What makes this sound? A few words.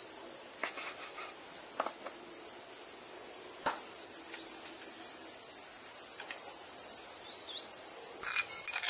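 insects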